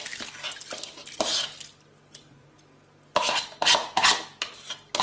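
A metal spoon scraping washed yellow lentils and rice out of a plastic bowl into a pot of water, with scrapes and clicks at first, a short pause, then a cluster of sharp taps of the spoon against the bowl and pot about three and a half seconds in.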